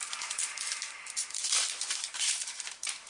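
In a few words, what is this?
card wrapper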